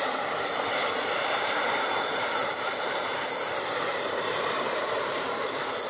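Jet aircraft engine running steadily: an even rushing noise with a high, steady whine over it.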